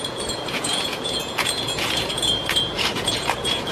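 Wind chimes ringing faintly in the breeze: a few thin sustained tones with scattered light clinks.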